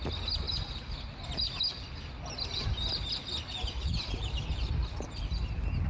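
A flock of birds chirping and calling together in the trees, many short high calls overlapping. Underneath runs a low rumble on the microphone, swelling about four seconds in and again near the end.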